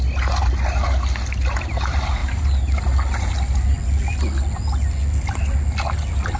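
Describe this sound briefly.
Water sloshing and trickling in short, irregular splashes over a low steady rumble.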